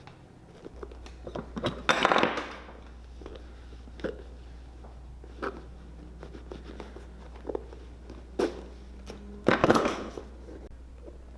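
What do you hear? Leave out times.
Hand-stitching the leather collar of a Clarks Wallabee boot.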